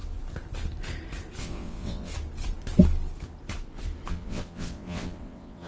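A tarot deck being shuffled by hand: a run of soft, irregular card clicks and riffles. About halfway through there is a brief hum of voice.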